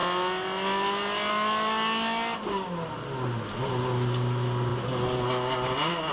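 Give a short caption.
Peugeot 206 S1600's 1.6-litre four-cylinder rally engine heard from inside the cabin at full stage pace.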